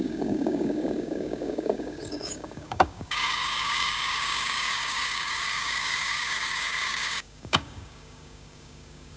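Old folding-camera mechanism: a low rubbing rumble, a sharp click about three seconds in, then a steady whirring buzz for about four seconds that cuts off suddenly, followed by another sharp click.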